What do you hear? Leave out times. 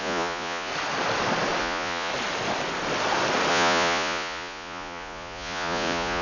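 Small waves of the Gulf surf breaking and washing up a sandy shore.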